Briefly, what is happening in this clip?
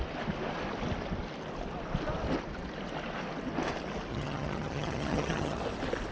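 Small waves lapping and sloshing against rocks at the water's edge, with a few sharper splashes.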